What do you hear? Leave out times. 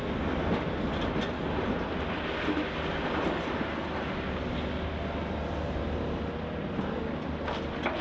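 Diesel engines of a Volvo EC460BLC crawler excavator and a CAT 735C articulated dump truck running steadily under load. Crushed rock crashes and rattles as the excavator loads it into the truck's dump body, several times.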